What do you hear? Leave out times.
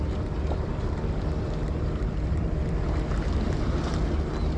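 Outrigger fishing boat's motor running steadily at low speed, with wind on the microphone and a few short, sharp clicks.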